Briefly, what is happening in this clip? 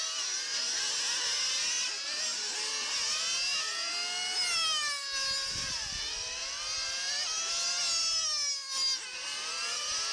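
Several radio-controlled racing cars' small engines running at high revs, overlapping, each pitch rising and falling as the cars accelerate and brake through the corners.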